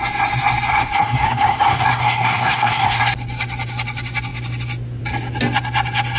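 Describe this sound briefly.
Dense round blending brush scrubbing white paint into textured canvas in quick short strokes.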